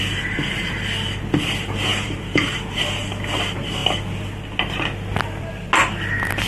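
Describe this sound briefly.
Rolling pin knocking and clacking on the board as dough is rolled out into a thin sheet.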